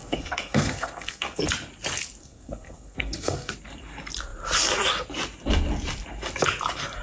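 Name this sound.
eating noodles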